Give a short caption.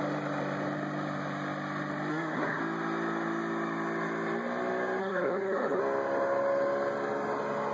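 A 40-horsepower outboard motor driving a 20-foot wooden Carolina dory under way.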